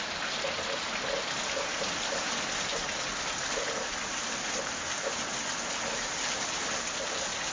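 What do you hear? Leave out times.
Steady rain falling on pavement and a wet tiled surface: a dense, even hiss with the patter and splash of drops.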